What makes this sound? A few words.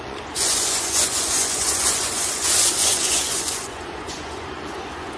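spray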